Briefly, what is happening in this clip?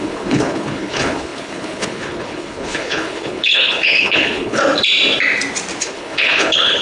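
Screwdriver backing heat-loosened wood screws out of a timber table base. It starts as quiet scraping.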